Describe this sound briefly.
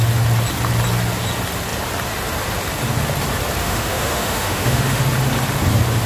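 Canal fountain jets spraying and splashing into the water, a steady rushing hiss, over a low rumble that comes and goes.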